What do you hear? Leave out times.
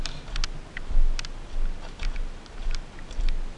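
A dirt bike crossing stony, gravelly ground: many irregular sharp clicks and ticks of stones and gravel, over a low, uneven rumble.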